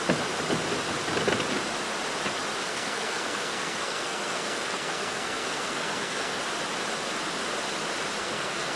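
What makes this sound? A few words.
river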